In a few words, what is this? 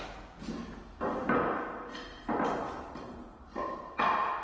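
hand plane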